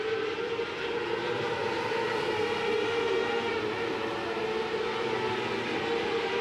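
The 600cc motorcycle engines of a pack of micro-sprint race cars running flat out together, a steady, even whine.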